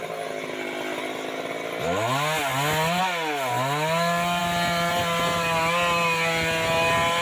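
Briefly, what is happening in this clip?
A Stihl MS 382 two-stroke chainsaw cutting through a mahogany log.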